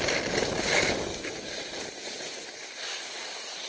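Skis hissing over packed snow with wind rushing over the helmet camera's microphone, fading after about two seconds as the skier slows.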